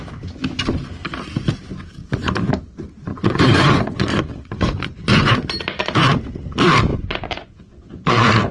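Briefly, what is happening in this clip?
A coiled steel drain cable scraping and rattling in irregular bouts as it is worked by hand through the front of a Ryobi P4001 drain auger and into its drum, with knocks from the auger's plastic housing parts.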